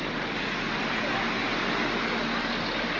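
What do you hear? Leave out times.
Bus diesel engine idling steadily, heard from the open passenger doorway.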